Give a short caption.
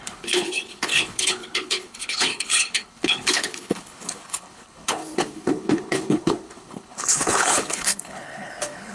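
Crinkling, rustling and tearing of white packing material being pressed by hand into a welded steel form, with scattered sharp clicks and knocks of handling.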